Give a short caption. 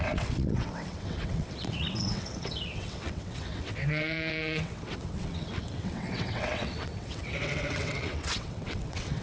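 Zwartbles sheep bleating: several separate quavering calls.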